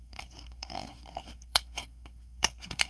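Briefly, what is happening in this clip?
Two Springfield Armory 1911 pistols handled together.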